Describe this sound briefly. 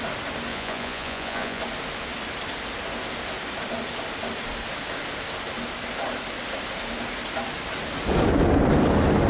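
Steady rain with two rolls of thunder.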